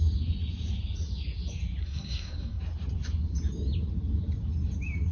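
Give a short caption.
Dry birch bark being torn and crumbled into small pieces by hand: light crackling rustles with a few sharp snaps.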